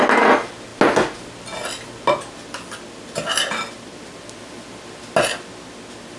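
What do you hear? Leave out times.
A spoon and measuring cup knocking and clinking against glass mixing bowls while flour is scooped out: several separate sharp knocks, with a couple of short scraping rustles between them.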